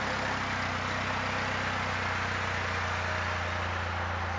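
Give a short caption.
2019 Polaris Slingshot SL's 2.4-litre four-cylinder engine idling steadily just after being started.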